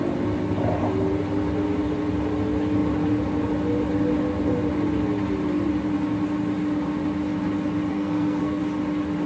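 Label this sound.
washing machine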